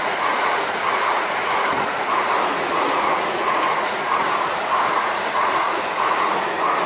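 Japanese level-crossing warning bell ringing in a steady beat, a little under two rings a second. A passing train's wheels click on the rails, the clicks growing busier near the end.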